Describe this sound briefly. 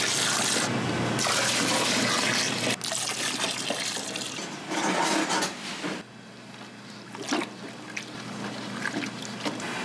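Liquid pouring into a large aluminium stockpot in several long pours.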